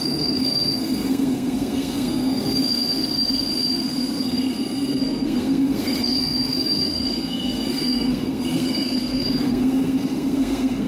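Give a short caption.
Stockholm metro train heard from inside a moving car: a steady low rumble of wheels on rail.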